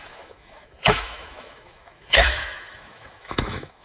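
Felling wedge being pounded into the back cut of a large tree: two hard strikes about a second and a quarter apart, each ringing briefly, then a lighter knock near the end.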